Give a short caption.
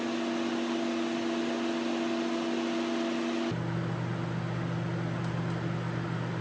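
Laminar flow hood blower running: a steady rush of air with a motor hum.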